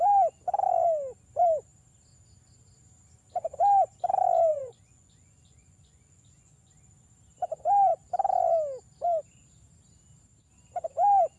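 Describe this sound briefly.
Spotted dove cooing.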